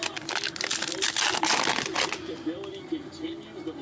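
Plastic wrapper of a 2023-24 Panini Prizm NBA trading-card pack being torn open and crinkled: a dense run of crackles over the first two seconds or so, loudest about one and a half seconds in, then quieter handling of the cards.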